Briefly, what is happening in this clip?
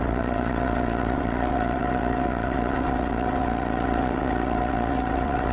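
ATV engine running at a steady pace.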